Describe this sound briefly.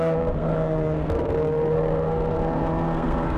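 Motorcycle engines running at a steady cruising speed with heavy wind rush, a Kawasaki ZX-10R riding close alongside.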